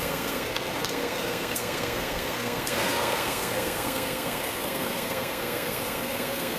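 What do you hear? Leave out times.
Cabbage-and-egg toast patties sizzling steadily in oil on a flat-top griddle while more batter is poured from a steel pitcher, with a few sharp clicks of tongs on the griddle.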